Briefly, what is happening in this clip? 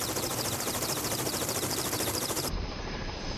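Carrier-based fighter jet engines running at takeoff power, a loud rushing jet noise that changes abruptly several times as the shots change.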